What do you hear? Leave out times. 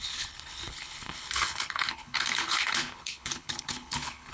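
A packet of dry köfte seasoning mix crinkling and crackling in the hand as its crumbly contents are shaken out into a plastic mixing bowl, in irregular crackles with a soft hiss of the mix pouring.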